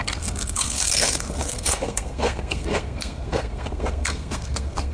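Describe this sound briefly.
Close-up eating sounds: chewing and mouth clicks while food is taken up by hand.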